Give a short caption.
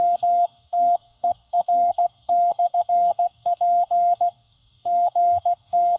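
Morse code sidetone from a QRP Labs QCX-mini CW transceiver as it keys a transmission at about 16 words per minute.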